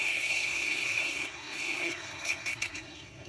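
Angle grinder grinding the steel of a knife near its bolster, throwing sparks: a steady high whine for about a second and a half, then a few shorter passes and brief touches before it stops about two and a half seconds in.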